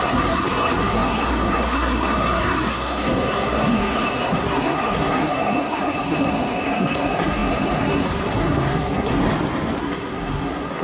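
Hong Kong electric tram running on its rails, its wheels squealing in steady high tones over the rumble of the car, with scattered sharp clicks.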